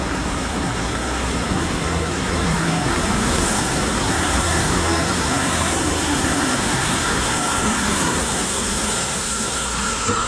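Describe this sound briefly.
A Class 159 diesel multiple unit pulls out and passes close by, its diesel engines working under power over a steady rumble from the rails.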